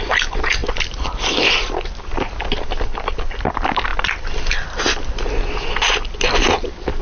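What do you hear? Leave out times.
Close-miked biting and chewing of glazed fatty pork: a dense, irregular run of sharp mouth clicks and smacks.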